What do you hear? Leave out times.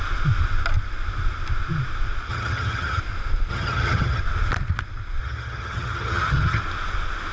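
Whitewater rapids rushing and churning around a kayak running the drops, getting louder as it goes deeper into the rapid.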